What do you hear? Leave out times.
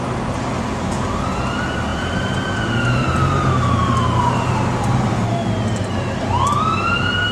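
Emergency-vehicle siren wailing in three slow sweeps, each rising quickly and falling away slowly.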